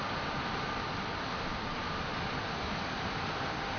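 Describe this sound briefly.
Steady low drone of the Fendt 1050 Vario tractor's engine heard inside its cab.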